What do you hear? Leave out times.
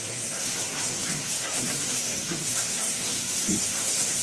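Horizontal pillow-type flow-wrap packaging machine running, wrapping surgical face masks in film: a steady mechanical whir and hiss with a few louder knocks.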